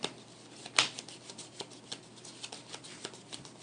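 Trading cards being handled on a table playmat: a run of light clicks and taps as cards are slid, picked up and set down, with a sharper snap about a second in.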